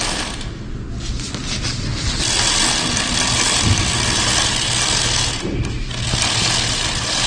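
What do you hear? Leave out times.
Bicycle rear hub freehub ratcheting in a fast, rapid clicking while the drivetrain turns and a rag is held against the rear derailleur's pulley wheels to clean off grime. It comes in three spells.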